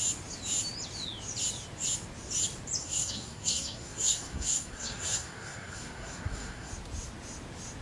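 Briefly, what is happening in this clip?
Countryside ambience of insects and birds.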